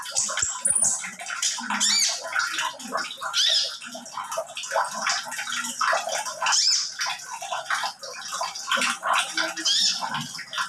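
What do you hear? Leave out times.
Male Van Hasselt's sunbird (kolibri ninja) singing in a cage: a fast, unbroken stream of high, sharp chirps and twitters.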